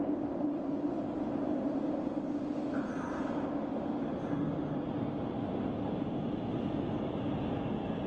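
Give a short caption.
Barcelona Metro electric trains running: first the rumble of a car in motion heard from inside.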